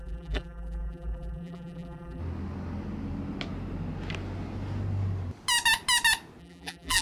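A squeaky toy squeaked over and over in two quick runs of short, high squeaks, starting about five seconds in, after a low rumble.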